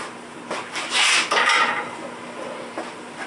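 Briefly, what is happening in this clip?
Small steel hardware clinking and rattling: bolts, washers and nuts handled and threaded by hand onto the metal mounting flange under a dust collector motor. The clicks come in scattered clusters.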